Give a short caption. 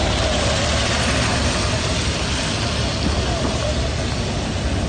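Steady street noise on a phone microphone: a low traffic rumble under a constant hiss, with faint voices in the background.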